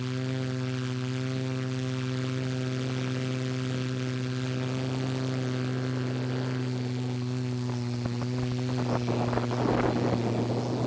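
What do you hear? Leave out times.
Multirotor camera drone's motors and propellers humming steadily, heard from the drone's own camera.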